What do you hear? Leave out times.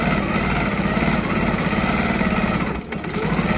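Quilting machine stitching steadily, its motor hum wavering in pitch as the stitching speed changes.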